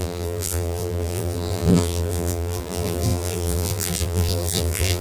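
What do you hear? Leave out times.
Fluffy slime being squeezed and stretched by hand, giving faint, irregular wet clicks and small pops.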